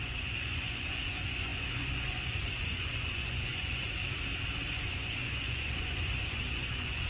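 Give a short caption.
Steady outdoor ambience of a high, even insect chorus that holds without a break over a low rumble.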